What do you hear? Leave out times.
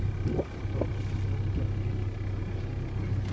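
Boat engine running with a steady low drone, broken by about five short knocks.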